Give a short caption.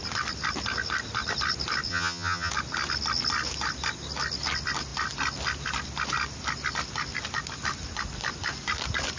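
Domestic ducks quacking in rapid runs of short calls.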